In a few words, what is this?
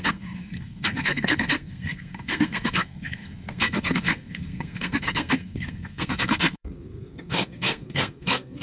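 spoon stirring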